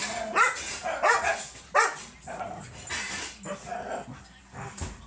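Dogs barking and yipping during rough play, with three loud, sharp yips in the first half and quieter calls after.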